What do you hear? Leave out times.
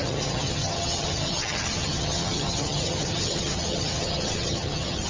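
Chalkboard duster rubbing across a chalkboard in repeated back-and-forth strokes, wiping off chalk writing.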